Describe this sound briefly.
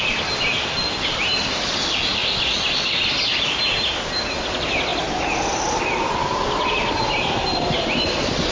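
Countryside ambience: birds chirping and trilling over a steady hiss.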